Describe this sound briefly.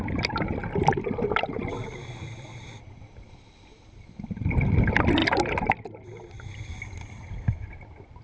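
Scuba diver's regulator breathing underwater.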